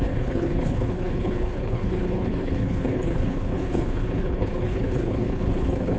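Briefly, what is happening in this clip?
Case Farmall 75 C tractor's diesel engine running, heard from inside the cab, its speed changing a couple of times as the tractor works.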